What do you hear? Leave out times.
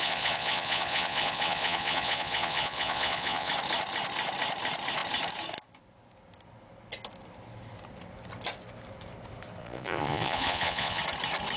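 Consew 2050 cylinder-arm walking foot sewing machine stitching through thick leather with a fast, even stitching rhythm.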